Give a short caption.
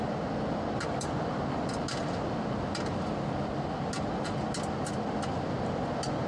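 Popcorn vending machine running with a steady blower and heater noise.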